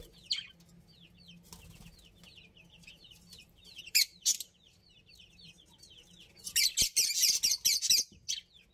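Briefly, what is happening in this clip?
Budgerigars chattering in short, high chirping bursts.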